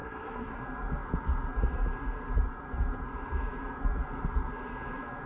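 A plastic squeegee and gloved hands working resin-soaked fibreglass cloth around a surfboard's rail, with rustling and irregular low dull thuds of handling. A faint steady high whine runs underneath.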